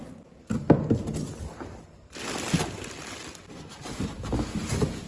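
Packaging being handled as a carton is unpacked: irregular rustling and scraping of cardboard, polystyrene foam and plastic wrap, with a few sudden knocks.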